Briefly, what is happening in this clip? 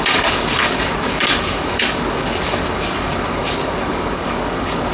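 A sheet of paper being folded by hand on a wooden table: crinkling rustles and rubbing as the creases are pressed flat with the fingers.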